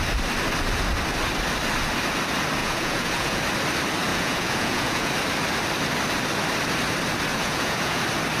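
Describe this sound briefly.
Steady rushing of the Brooks River and falls.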